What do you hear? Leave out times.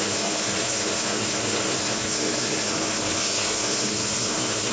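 Steady, loud hum and air noise of factory machinery.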